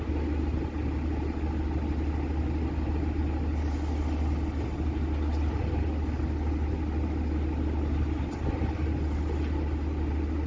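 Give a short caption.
Scania P380 truck's five-cylinder diesel engine running at a steady idle while it drives the loader crane's hydraulics as the boom is raised.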